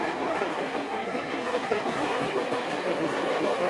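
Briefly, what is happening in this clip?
Tobu Urban Park Line electric train running past at close range, its wheels clacking over the rail joints.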